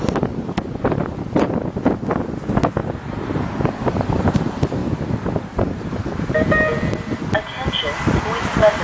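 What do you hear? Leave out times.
Wind buffeting the microphone in irregular gusts, with indistinct voices in the background.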